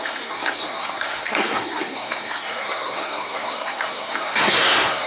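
Rice cooking in boiling water in a wide pan: steady bubbling with small pops, and a short rush of noise about four and a half seconds in.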